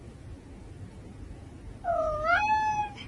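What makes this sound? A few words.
cat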